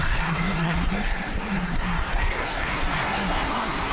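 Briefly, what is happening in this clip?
Airbus A340-300's four CFM56-5C turbofan engines at takeoff power, a loud, steady rumble through the takeoff roll, lift-off and initial climb.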